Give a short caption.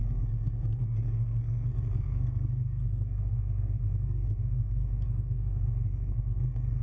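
Big Bear Choppers custom V-twin motorcycle running at road speed through a run of curves, a loud steady low engine drone mixed with wind rush on the onboard microphone.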